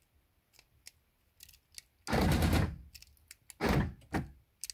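Central locking of a 2004 Mercedes E500 (W211) worked from the key-fob remote: the door lock actuators drive the lock knobs three times, about a second and a half apart. Each is a loud thunk lasting about half a second, with a few faint clicks before the first.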